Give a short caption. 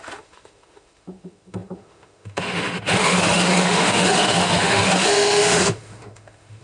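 Power drill boring a mortise hole into a walnut chair leg.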